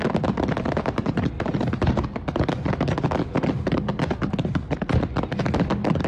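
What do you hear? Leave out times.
Aerial fireworks display.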